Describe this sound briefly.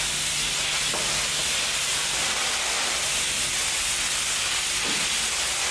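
High-pressure washer jet spraying water onto the wooden floor and side boards of a livestock truck's cargo bed: a steady hiss of spray with water splashing and pouring off, over a low steady hum.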